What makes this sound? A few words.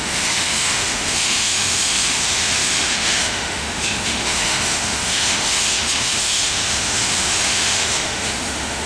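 cutting torch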